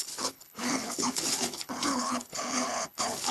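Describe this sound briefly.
Lop-eared rabbit grooming itself, licking its paws and washing its face: a run of short, irregular licking and rustling sounds with brief gaps between them.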